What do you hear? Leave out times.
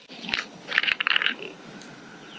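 Stir-fry cooking in a pan: faint sizzling with a few light clinks of the cooking utensil.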